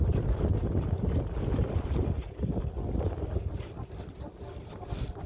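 Wind buffeting the microphone: an uneven, gusting low rush.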